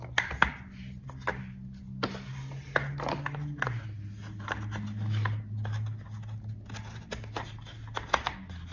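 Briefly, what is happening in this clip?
Plastic and metal clicks, taps and scraping as the tilt rod and plastic parts are fitted back into a faux wood blind's metal headrail by hand, with a few sharper clicks standing out.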